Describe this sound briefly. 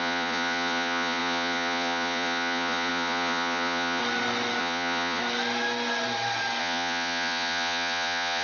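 Magnetic drill's electric motor turning an annular cutter through a tractor bucket's steel lip, a steady whine.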